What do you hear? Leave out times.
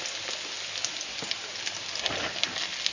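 Quarkkeulchen (potato and quark patties) frying in fat in a pan.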